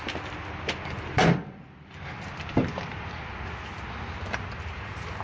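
A loud thump, then a lighter knock about a second and a half later, over a steady low background noise.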